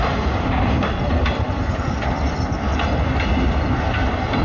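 Freight train of open wagons hauled by a ChME3 diesel shunting locomotive, rolling along the track. A steady low rumble carries irregular clicks and clanks from the wagons, about two a second.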